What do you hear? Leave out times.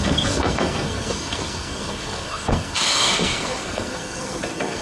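Narrow-gauge steam locomotive U46.002 running slowly, with a steady rumble and frequent small clicks and clanks of its wheels and running gear.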